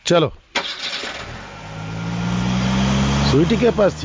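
Car engine starting with a click about three-quarters of a second in, then running and slowly rising in pitch and loudness as the car moves off.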